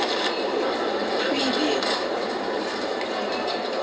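Indistinct background voices and a steady murmur of noise heard over a phone call line, with no clear words.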